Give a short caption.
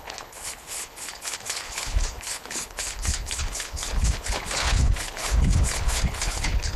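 Aerosol can of primer spraying in many short hissing bursts over body filler.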